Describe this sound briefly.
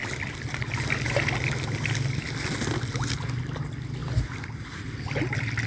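A steady low hum with wind noise on the microphone, broken by a few short knocks.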